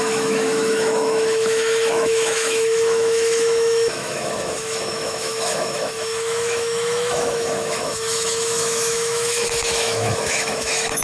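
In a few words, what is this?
vacuum cleaner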